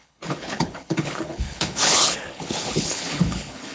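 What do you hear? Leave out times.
Footsteps crunching and scraping over rubble and broken tiles on a debris-strewn floor.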